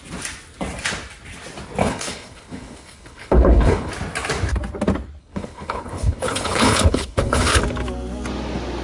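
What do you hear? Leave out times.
Toiletry bottles, storage baskets and towels handled and set down on an under-sink cabinet shelf.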